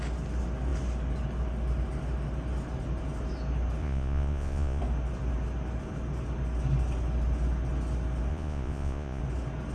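Steady low rumble of meeting-room background noise, with a faint steady tone above it and no speech.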